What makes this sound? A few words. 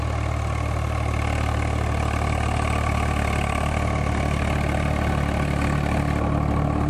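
tractor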